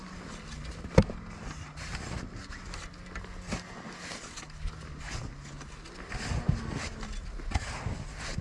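Snow shovel digging into deep snow: repeated scoops, scrapes and crunches, with one sharp knock about a second in. A steady engine drone runs underneath.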